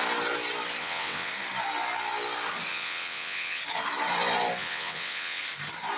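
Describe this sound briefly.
Electric angle grinder running with a steady high whine as it grinds into the concrete floor around a pipe stub.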